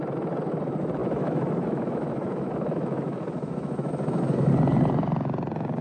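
Helicopter rotor blades chopping rapidly and evenly, growing louder to a peak about five seconds in.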